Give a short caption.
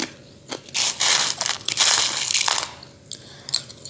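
Ice chips being bitten and chewed: many sharp, irregular crunches that come in bursts with short pauses between them.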